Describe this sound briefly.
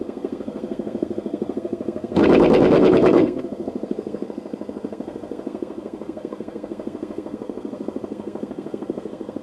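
Piston air compressor running steadily with a fast pulse.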